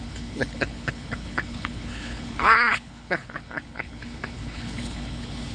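A puppy lets out one short, wavering whiny growl during rough play, about halfway through, among small clicks and rustles of handling. A steady low hum of background noise runs underneath.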